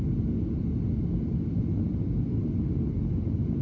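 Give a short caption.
Steady cabin noise inside a Boeing 737-700 on its landing approach: a dense, low rush of airflow and CFM56 engine drone, with a faint steady whine above it.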